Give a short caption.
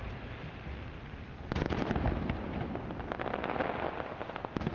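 Aerial firework shells bursting in a display.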